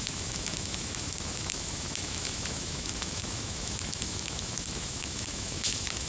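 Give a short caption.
Campfire of burning logs: a steady low rumble of flames with frequent sharp, irregular crackles and pops.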